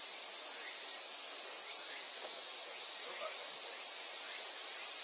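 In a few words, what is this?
insects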